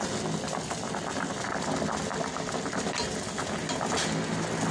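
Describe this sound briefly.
Water at a rolling boil in a stainless steel pot of pork bones being blanched: irregular bubbling and popping.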